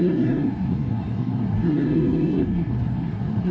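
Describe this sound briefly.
Steady low rumble of a car idling, heard from inside the cabin.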